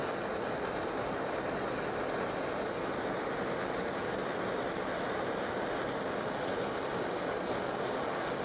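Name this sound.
gas torch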